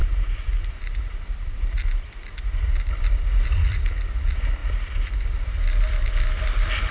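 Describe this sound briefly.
Snowboard sliding and scraping over packed snow during a downhill run, with wind rumbling on the camera microphone.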